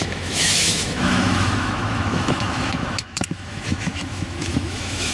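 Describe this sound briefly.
Plastic car interior trim panels being handled and refitted: scattered clicks, knocks and rustling as panels are pressed and clipped back into place and screws are driven into the steering column cover.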